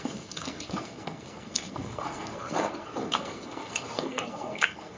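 Close-miked eating sounds: chewing and wet lip smacks with scattered soft clicks, and fingers working through rice on plates.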